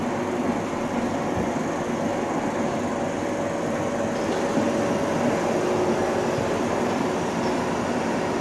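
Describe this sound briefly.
16mm film projectors running, their mechanisms drawing film threaded through the room, making a steady mechanical running noise with faint steady tones in it.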